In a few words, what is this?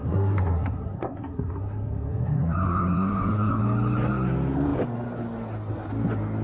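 motorcycle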